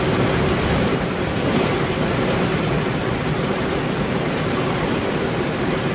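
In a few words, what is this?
rain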